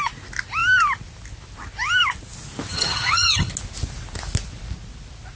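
Newborn kitten mewing: four short, high cries, each rising then falling in pitch, about a second apart, with a few faint clicks after the last one.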